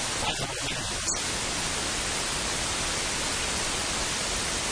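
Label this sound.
hiss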